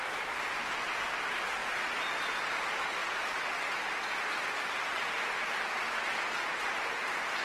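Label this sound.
applause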